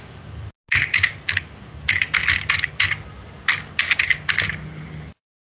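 Typing on a computer keyboard: irregular key clicks, some single and some in quick flurries, as a word is typed in.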